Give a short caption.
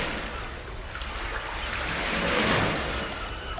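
Small sea waves washing up onto a sandy beach.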